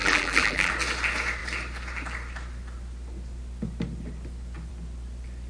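Audience applauding, dying away about two and a half seconds in, followed by a couple of faint knocks.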